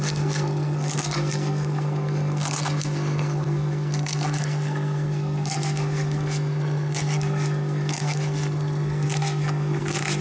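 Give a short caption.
Knife finely chopping fresh coriander on a cutting board.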